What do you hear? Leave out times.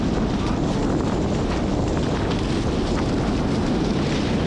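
Strong wind buffeting a GoPro's microphone on a Hobie 16 catamaran under sail, a steady, heavy low rumble with no let-up.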